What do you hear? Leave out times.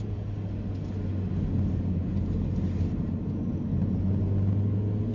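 Inside the cabin of a Proton Inspira 1.8, its four-cylinder engine drones steadily at around 3,000 to 3,600 rpm as it pulls uphill, over a constant rumble of tyres and road.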